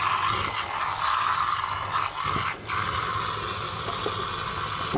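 Kitchen tap running into a stainless-steel sink, a steady rush of water as hands rinse under the stream, briefly broken once near the middle.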